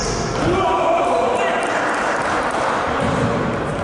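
Sounds of a basketball game in a gym hall: players calling out and shouting to each other, with a shoe squeak at the start and the ball bouncing on the court.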